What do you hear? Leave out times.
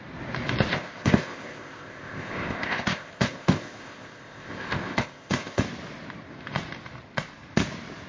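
Aerial fireworks display.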